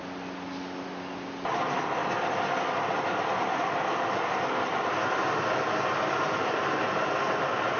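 Concrete mixer running steadily with its drum turning, a mechanical hum that becomes abruptly louder about one and a half seconds in.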